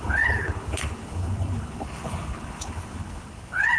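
Two short mewing calls that rise and fall, one just after the start and a louder one near the end, with a sharp click about a second in.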